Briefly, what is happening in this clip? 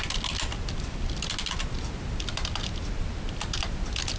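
Computer keyboard typing: short runs of quick keystrokes with brief pauses between them, faint.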